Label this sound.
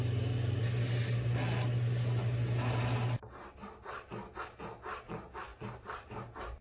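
belt sander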